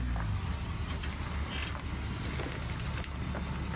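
Ford Super Duty pickup's engine running at low speed while the truck creeps in reverse over gravel, with scattered crunches and clicks of stones under the tyres.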